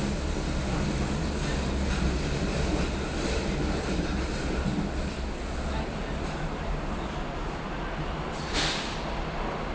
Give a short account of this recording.
soundmap: köln/ nrw, U Bahnfahrt Linie 18 abends, nächste Haltestelle Dom/ HBF, project: social ambiences/ listen to the people - in & outdoor nearfield recordings